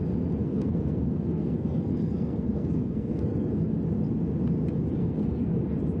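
Steady cabin roar of an Airbus A320-200 in flight: engine and airflow noise heard from inside the cabin, mostly a low, even rumble.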